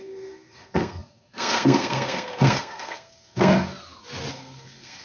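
Plastic produce bags rustling and crinkling as they are handled, in several short bursts, with the loudest knock about three and a half seconds in as produce is set into a clear plastic refrigerator crisper drawer.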